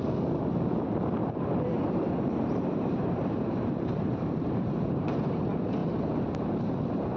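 Steady rush of wind buffeting the microphone on a moving motorbike, with road and engine noise beneath, as it descends a hairpin-bend mountain road.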